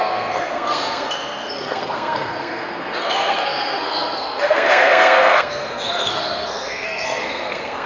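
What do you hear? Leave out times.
Live basketball game sound in a large, echoing gym: spectators' and players' voices mixed with a basketball bouncing on the hardwood. The sound changes level abruptly several times where clips are spliced.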